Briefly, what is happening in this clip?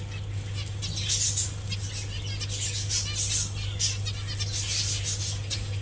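A flock of small aviary finches chirping and fluttering, many short high calls overlapping without pause.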